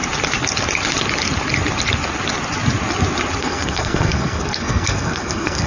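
Kitten licking and chewing at a chocobar ice cream on its stick: scattered wet clicks and smacks, with a loud cluster about half a second in and two sharp clicks later on.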